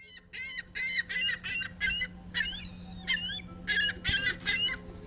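Gulls calling repeatedly in a rapid series of short, wavering cries, over a steady low hum.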